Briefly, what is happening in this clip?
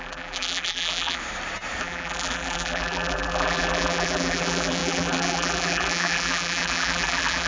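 Long freight train of covered wagons, hauled by an electric locomotive, passing through at speed.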